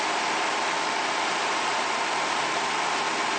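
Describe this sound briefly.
Single-engine light aircraft's piston engine and propeller running steadily at cruise, heard from inside the cockpit.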